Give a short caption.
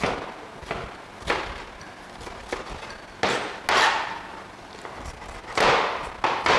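Chef's knife chopping red onion on a plastic cutting board.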